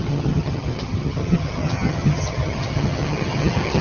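Wind buffeting the microphone in loud, uneven gusts, with the surf of a rough sea breaking on the shore beneath it.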